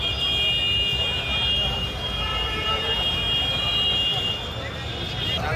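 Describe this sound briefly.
Busy street outside a cinema.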